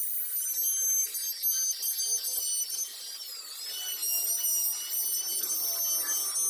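Handheld electric plunge router running at high speed with a steady high-pitched whine as its bit cuts into a wooden plank. The sound eases and dips in pitch briefly about three to four seconds in.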